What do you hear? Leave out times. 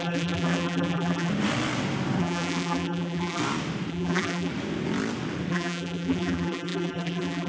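Several racing quad (ATV) engines running hard at once, a dense, steady engine din with no let-up.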